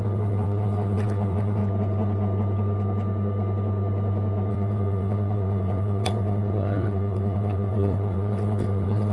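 Silca AY100 key cutting machine's electric motor running with a steady hum. A single sharp click about two-thirds of the way through.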